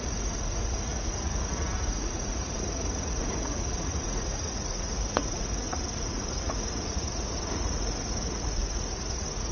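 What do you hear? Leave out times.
A steady chorus of singing insects: a continuous high-pitched trill with a fine, rapid pulse.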